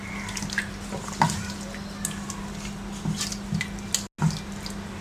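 Chicken pieces simmering in a thin spiced gravy in a nonstick frying pan, with a few light scrapes and taps of a silicone spatula stirring them, over a low steady hum.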